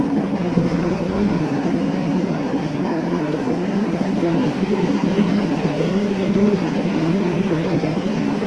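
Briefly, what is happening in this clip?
Steady rushing of water pouring over a low-head dam and churning in the white water below it.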